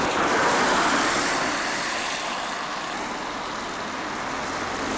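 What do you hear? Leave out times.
Cars passing on a slushy, wet road: tyre hiss swelling and fading several times.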